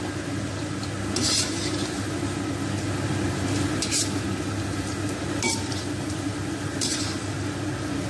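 Chicken and masala sizzling in oil in a karahi while being stirred, with a scrape of the stirring utensil against the pan about every second and a half over a steady sizzle.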